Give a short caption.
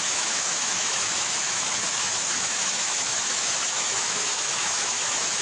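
Heavy rain falling steadily on hard ground: a dense, even hiss of downpour with no let-up.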